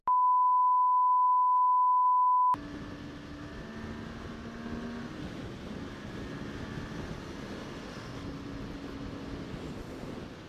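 A loud, steady, single-pitch bleep about half a second in, lasting some two and a half seconds, edited in over the audio. Before and after it, a motorcycle being ridden: steady engine hum under wind and road noise.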